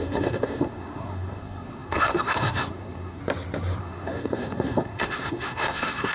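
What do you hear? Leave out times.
Paintbrush scrubbing oil paint, in bursts of quick short strokes separated by brief pauses.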